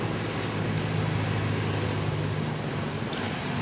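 An engine running steadily at a low hum, with wind and small waves breaking on a sandy beach. The hum changes near the end.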